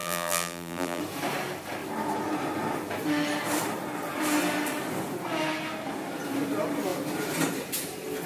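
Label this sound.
crowd chatter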